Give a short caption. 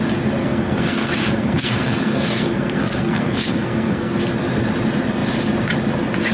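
A Clorox disinfecting wipe rubbing over a Chalk Couture stencil transfer to clean it, heard as scattered scrubbing strokes.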